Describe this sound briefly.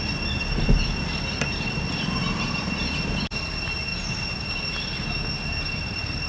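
Steady, high-pitched insect drone over a low rumble.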